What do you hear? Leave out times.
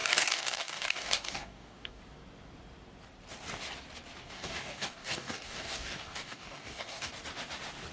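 A few light taps as cherry tomatoes are set into a plastic food container.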